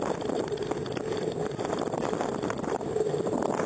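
Steady rushing, rumbling noise of a bicycle rolling along an asphalt street, picked up by a camera mounted on the handlebars, with a steady hum running through it.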